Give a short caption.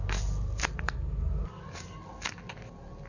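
Paper crinkling and crackling as a glossy taped paper squishy and its paper blind bag are handled and squeezed.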